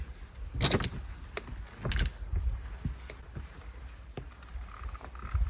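A hiker's footsteps knocking and scraping on stones while scrambling up a rocky stream bed, the loudest steps about a second and two seconds in, over a low rumble. A small bird chirps a quick, stuttering high-pitched phrase in the second half.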